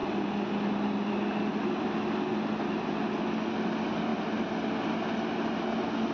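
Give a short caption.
Heavy diesel truck engines pulling hard on a very heavy load as a long multi-axle modular trailer rolls slowly past, tyres rumbling on the road.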